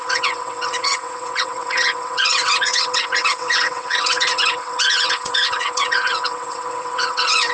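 Barber's scissors snipping hair in quick irregular runs as a beard and hair are trimmed, over a steady faint whine.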